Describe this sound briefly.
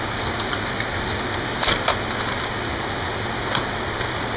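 Sharp clicks and light knocks of hard plastic and metal laptop parts being handled on a desk, about six in all.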